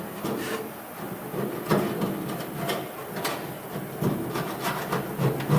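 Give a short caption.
Irregular scraping and rubbing of rusted-through sheet metal and loose rust flakes inside a car door's rotten lower edge.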